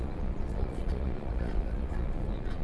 Huangpu District, Shanghai - Line 8 (Shanghai Metro)
From South Xizang Road Station to Laoximen station, Binaural recording, Zoom H6+ Soundman OKM II